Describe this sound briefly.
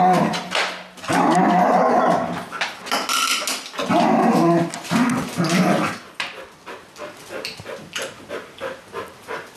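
A dog shoving its food bowl around a hardwood floor, the bowl repeatedly knocking and scraping on the wood.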